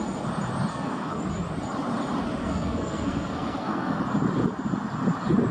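Freight train wagons rolling past: a steady rumble and rattle of wheels on the rails, with a faint high-pitched whine on top.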